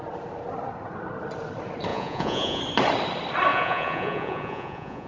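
Badminton rally in a large echoing hall: a few sharp racket-on-shuttlecock hits about one and a half to two and a half seconds in, the last one the loudest, followed by players' voices calling out.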